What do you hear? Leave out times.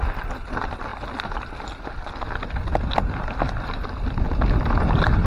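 Mountain bike descending a rocky trail: tyres crunching over loose stones with many sharp clicks and rattles from the bike, and wind buffeting the camera microphone.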